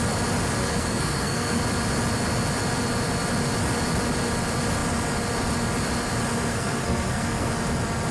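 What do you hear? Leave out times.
Steady drone of a small RC plane's electric motor and propeller in flight, heard with hiss over the video link.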